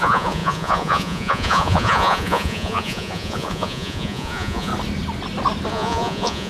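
A flock of chickens clucking as they feed. A quick run of short clucks fills the first couple of seconds, and one longer, drawn-out call comes near the end.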